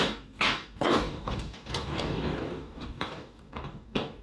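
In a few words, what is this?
footsteps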